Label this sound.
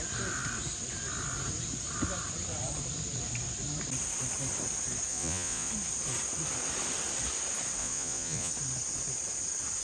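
insects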